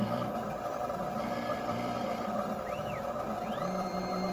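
Dyna Myte 2800 CNC milling machine cutting a pocket in a metal block with an end mill: a steady spindle and cutting sound, with the axis drive motors whining up and down in pitch as the table speeds up and slows, briefly about three seconds in and in a longer sweep near the end.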